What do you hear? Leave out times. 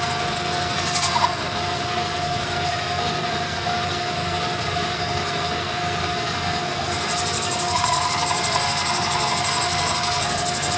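Metal lathe running steadily while a carbide insert takes a light clean-up cut along a spinning brass bar: a continuous motor and gear hum with a steady whine.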